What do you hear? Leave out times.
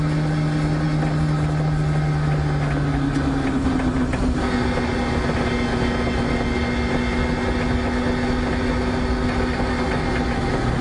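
Peugeot 306 rally car's engine heard from inside the cabin, running at steady revs over a loose-surface rumble from the tyres.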